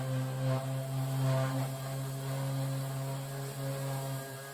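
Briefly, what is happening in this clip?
Electric random orbital sander running with a steady hum, its pad scouring old paint off a steel VW Beetle decklid.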